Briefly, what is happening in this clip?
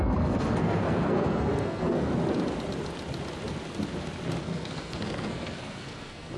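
Thunder rolling.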